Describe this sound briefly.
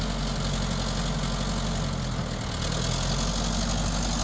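Ford 655A loader backhoe's diesel engine idling steadily. Its note shifts slightly a few times as the loader and backhoe hydraulics are worked.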